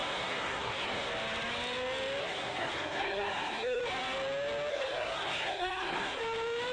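Formula One cars' 2.4-litre V8 engines at high revs, accelerating out of a corner. The pitch climbs steadily and drops sharply at gear upshifts, about three and a half seconds in and again near the end, with more than one engine heard at once.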